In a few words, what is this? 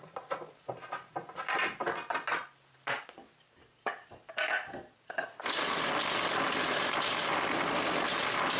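woodworking tools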